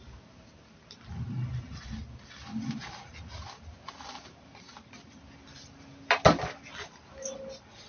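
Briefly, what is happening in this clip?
Light handling sounds of lace and organza fabric on a cloth-covered table: scattered soft rustles, clicks and taps as the cloth is smoothed and a long wooden ruler is laid across it.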